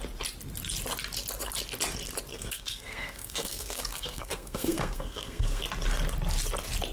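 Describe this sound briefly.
Close-miked eating by hand: wet clicks and smacks of fingers working through rice and mutton, with biting and chewing.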